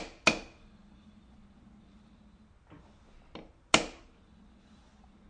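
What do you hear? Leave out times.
Soft-faced mallet knocking an aluminum block held in a lathe's four-jaw chuck, each knock with a short metallic ring.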